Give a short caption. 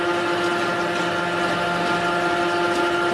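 A motor running steadily at one unchanging pitch.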